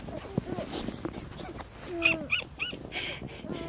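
A toddler's short high-pitched vocal sounds: three quick calls in a row a little past the middle, with fainter little sounds before them.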